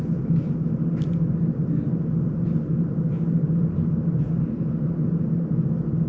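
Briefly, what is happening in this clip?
Steady low hum from a motor or appliance, with scattered light clicks and taps of small tools and parts handled on a workbench during soldering.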